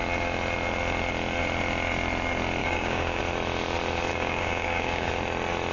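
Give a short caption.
Gasoline grass cutter (brush cutter) engine running steadily as it cuts tall grass.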